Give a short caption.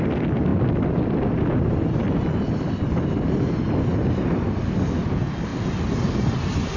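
Walkera F210 racing quadcopter's motors and propellers buzzing in flight, over a steady rumble.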